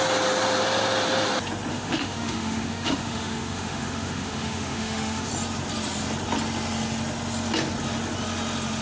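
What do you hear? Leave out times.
Diesel engine of heavy earthmoving machinery running steadily.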